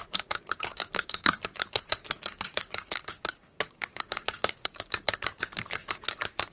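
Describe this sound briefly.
Raw eggs being beaten with a utensil in a glass measuring jug.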